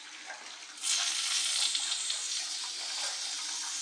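Steady hiss of a child's aerosol foam bath soap being sprayed, starting suddenly about a second in.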